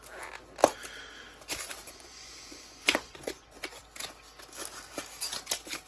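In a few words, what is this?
cardboard box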